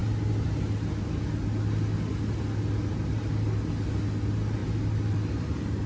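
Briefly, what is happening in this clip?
Malibu Monsoon 575 supercharged 6.2 L V8 inboard engine pulling the boat up to wakesurf speed.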